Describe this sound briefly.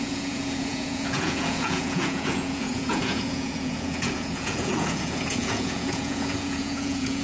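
A 220-class hydraulic excavator's diesel engine running at a steady pitch, with sharp knocks and clanks from time to time as it works large stones.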